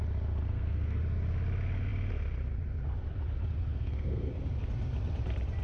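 Harley-Davidson Dyna's V-twin engine running steadily at low revs through its aftermath exhaust, cutting in abruptly a moment in.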